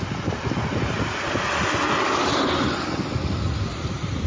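A car passing on a wet road, its tyres hissing on the wet pavement, growing louder to a peak about two seconds in and then fading. Wind buffets the microphone throughout.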